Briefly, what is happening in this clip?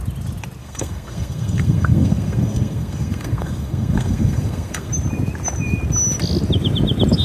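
Wind buffeting the microphone while riding a bicycle along a road: a low rumble that swells and fades.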